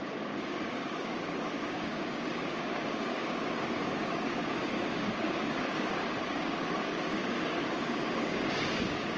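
Steady, even rushing hiss of background room noise, with no distinct events; it brightens briefly about eight seconds in.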